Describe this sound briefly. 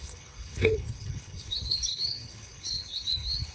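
Forest ambience: a steady, high insect drone.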